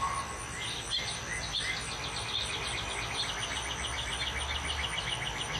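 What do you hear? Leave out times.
Evening insect chorus of crickets: a steady high-pitched drone.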